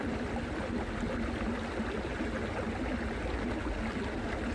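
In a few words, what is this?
stream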